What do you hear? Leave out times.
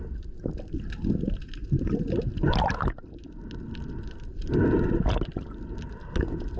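Underwater water noise.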